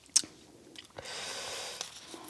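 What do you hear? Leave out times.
Gloved hands cracking and peeling the shells of boiled crawfish: a few sharp cracks of shell.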